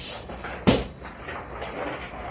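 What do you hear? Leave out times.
Hard plastic parts of a LuvLap Comfy baby walker being handled and fitted, giving sharp clicks and knocks.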